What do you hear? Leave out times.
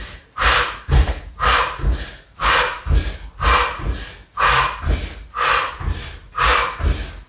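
A woman breathing hard in a steady rhythm through a fast exercise, over a quick even run of soft thuds as her trainers land alternately on an exercise mat on a wooden floor.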